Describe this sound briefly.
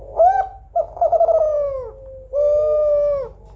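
Female Kelantan spotted dove (tekukur) cooing.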